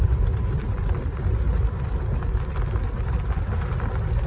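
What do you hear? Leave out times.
Motorhome driving on a gravel road: a steady low rumble of engine and tyres on loose stones.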